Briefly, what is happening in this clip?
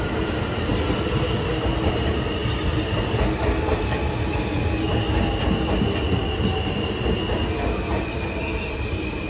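New York City subway train running on the N line, its wheels squealing in a series of held high tones that step up and down in pitch, over a steady rumble from the train.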